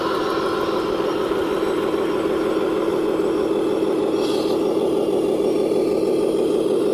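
Radio-controlled MAN three-axle tipper truck driving past with a steady, droning engine sound that holds one pitch.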